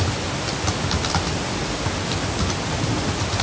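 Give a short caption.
Computer keyboard being typed on.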